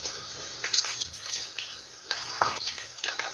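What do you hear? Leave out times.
Coated chicken wings deep-frying in hot oil, a faint steady sizzle with many small irregular crackles and pops.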